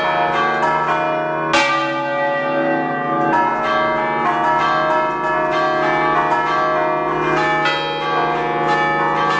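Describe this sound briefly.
A set of six church bells tuned in D, rung by hand in the Ligurian "a ducale" style and heard close up inside the belfry. Many strokes overlap in a continuous chime.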